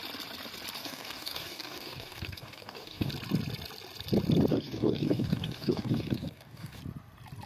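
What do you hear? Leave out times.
Water being poured off raw chicken pieces in a metal bowl as they are rinsed in lake shallows: a steady trickle.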